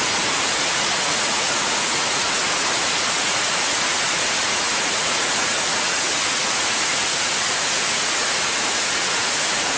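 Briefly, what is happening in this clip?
Harrier jump jet's Pegasus turbofan roaring steadily as the jet hovers and lands vertically.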